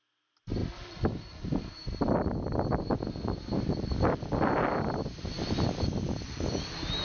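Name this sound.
wind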